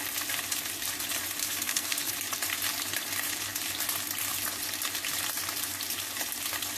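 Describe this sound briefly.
Pork spare ribs sizzling as they fry in a stainless steel wok.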